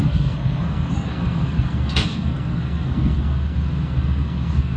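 Passenger train running, heard from inside the car as a steady low rumble, with one short, sharp high-pitched sound about two seconds in.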